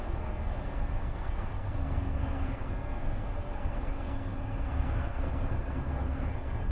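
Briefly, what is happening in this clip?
Inside a VDL SB200 Wright Pulsar 2 single-deck bus on the move.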